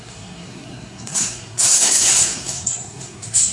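Dip belt's metal chain rattling and scraping against weight plates as they are hooked on and lifted off the floor, loudest a little after one and a half seconds in, with a sharp clink just before the end.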